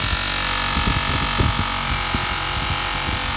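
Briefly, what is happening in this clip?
Pro Work PD 150 bench grinder running with a buffing wheel, a small steel ferrule held against the wheel and polished, giving a steady motor hum and buffing hiss.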